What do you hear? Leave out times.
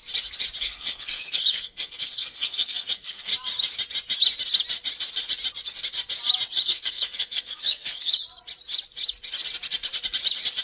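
Sunbirds calling: dense, rapid, high-pitched chirping and trilling that runs almost without pause.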